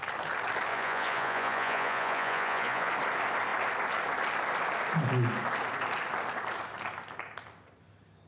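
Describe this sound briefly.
Audience applauding in a large hall.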